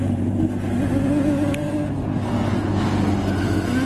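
Yamaha Banshee 350 ATV's two-stroke parallel-twin engine running and revving as the quad rides across gravel, its pitch wavering up and down.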